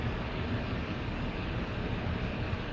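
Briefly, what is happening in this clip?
Steady, even hiss of background noise with a faint hum under it, without any distinct sound events.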